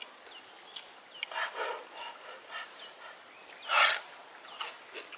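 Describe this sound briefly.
A person eating cooked crab.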